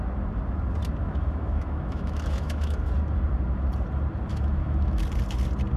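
Low, steady rumble of road traffic, with a pickup truck and cars driving slowly past, heard from inside a parked car, with a few faint clicks.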